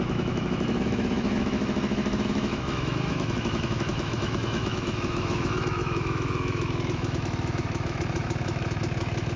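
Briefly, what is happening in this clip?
Dirt bike engine running under way on a trail, the throttle opening and closing.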